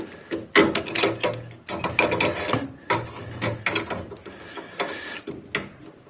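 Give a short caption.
Pliers and an adjustable spanner working a brass pump isolation valve, tightening its compression nut onto the pipe: many irregular metallic clicks, knocks and scrapes.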